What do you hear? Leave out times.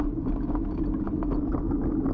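Steady rumble of a folding bike riding over pavement, picked up by a camera mounted on the bike, with light rattles and clicks from the bike throughout.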